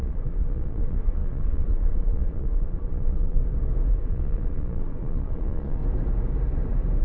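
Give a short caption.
Suzuki Alto cruising at steady speed, heard from inside the cabin: a constant low rumble of tyres and engine with a steady hum over it.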